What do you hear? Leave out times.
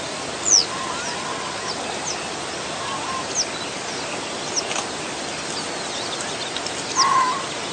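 Birds calling.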